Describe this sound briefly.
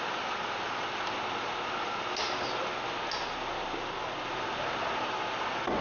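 Power convertible soft top cycling: a steady hum of the top mechanism with a couple of light clicks.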